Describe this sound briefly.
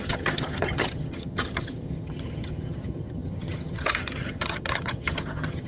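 Small hand scissors snipping through drawing paper in short, irregular cuts, with the paper rustling as it is turned between snips.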